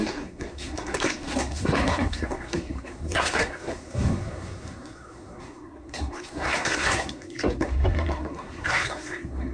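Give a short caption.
Geese splashing and dabbling with their bills in a shallow tub of water, in irregular bursts of splashes and drips, over a faint steady hum.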